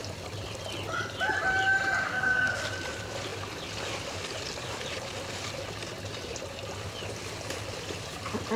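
A rooster crowing once, a held call of about a second and a half that starts about one and a half seconds in.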